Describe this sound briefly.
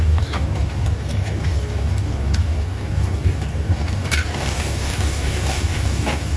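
Beaten egg sizzling in oil in a wok over a gas wok burner, with the burner's steady low rumble underneath and the metal ladle scraping and knocking against the wok now and then.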